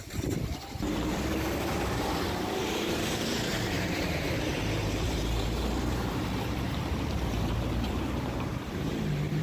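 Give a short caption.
A motor vehicle drives past over the level crossing.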